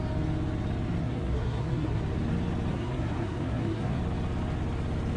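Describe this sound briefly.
Motorboat engine running steadily, a low continuous drone whose pitch wavers slightly.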